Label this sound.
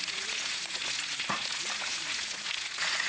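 frying meat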